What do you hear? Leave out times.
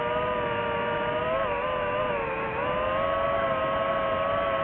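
DJI FPV drone's motors and propellers whining in flight, several pitches sounding together over a rushing hiss.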